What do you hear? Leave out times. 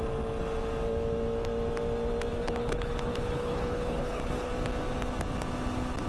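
Kawasaki ZX-25R's 250 cc inline-four running through its stock exhaust while riding: the engine note climbs slowly in pitch and falls back several times as the throttle is rolled off and gears change, over a steady rush of wind and road noise.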